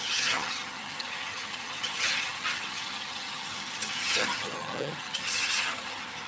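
Yogurt-marinated chicken frying in a kadai with a steady sizzle, while a spatula stirs it and scrapes the pan in several strokes as the chicken is browned after going in.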